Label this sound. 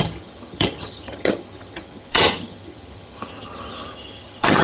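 impact driver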